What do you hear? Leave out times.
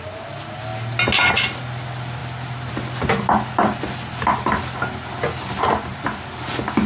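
Metal spatula stirring and scraping a pan of simmering bottle gourd curry.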